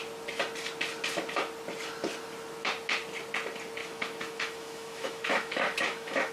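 Spatula scraping the last of the cake batter out of a plastic mixing bowl: a run of short, irregular scrapes and taps, with a faint steady hum underneath.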